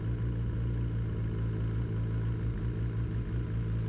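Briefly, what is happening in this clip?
Kawasaki ZX-10RR inline-four engine idling steadily through a full Graves titanium exhaust.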